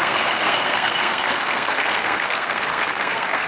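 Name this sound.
crowd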